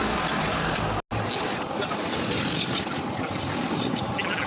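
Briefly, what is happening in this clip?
Light, irregular clicks of a car side-mirror motor part being turned and worked by hand, over a steady background of street traffic noise.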